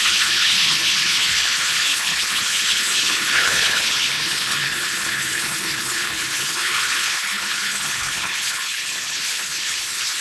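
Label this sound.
model train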